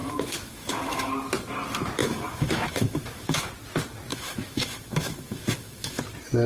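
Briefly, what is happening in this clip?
Hands crumbling cold margarine into a flour crumb-topping mixture in a bowl.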